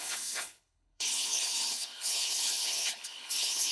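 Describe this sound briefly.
Ball-pein hammer tapping a freshly welded steel patch panel on a rear wheel arch.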